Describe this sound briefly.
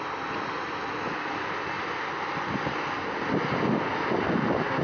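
Doosan DX235LC-5 tracked excavator's diesel engine running steadily under work, with a steady whine.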